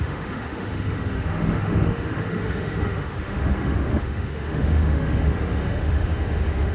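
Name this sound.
crane engine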